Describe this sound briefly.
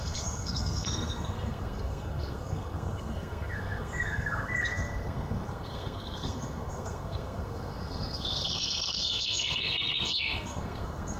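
Wild birds calling.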